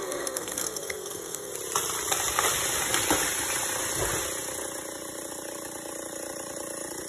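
Chainsaw coming off full throttle, its revs falling and settling to idle. There are scattered clicks and knocks about one and a half to three and a half seconds in.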